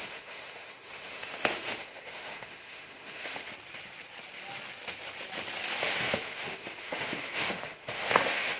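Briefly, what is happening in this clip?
Plastic shopping bag crinkling and rustling as new rubber slippers are handled and unpacked, with a few sharp taps.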